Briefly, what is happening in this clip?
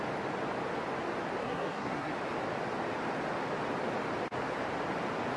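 Steady heavy rain falling on dense leafy foliage, an even continuous hiss with no thunder.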